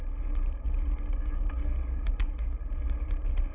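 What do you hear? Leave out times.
Wind buffeting the microphone of a bicycle-mounted action camera while riding, a heavy, fluctuating low rumble over road noise, with a few faint clicks.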